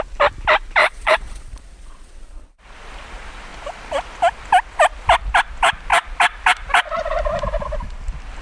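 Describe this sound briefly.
Merriam's wild turkeys calling.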